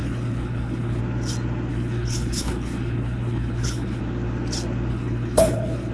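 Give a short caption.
Fishing boat's engine running steadily with a low hum. A few faint ticks.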